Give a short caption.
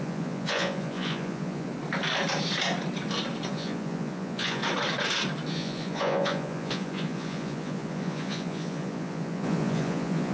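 Scattered clicks, knocks and rustling of hands handling the upper arm and blade clamp of a DeWalt scroll saw and moving a plastic part off its table, with the saw not running, over a steady low hum.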